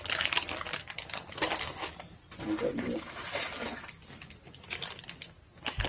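Clear plastic bag holding model-kit sprues crinkling and rustling as it is handled and moved, in irregular crackles that come and go.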